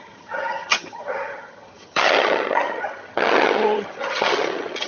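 Two shotgun shots about a second and a quarter apart, each with a trailing echo, fainter and more distant than the shots fired close by just after. Before them, a sharp metallic click about a second in, like a break-action shotgun being snapped shut, and a brief voice.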